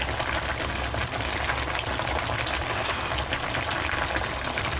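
Budae jjigae (Korean army stew) bubbling at a steady boil in a wide pot over a burner, a continuous bubbling with small pops and ticks throughout.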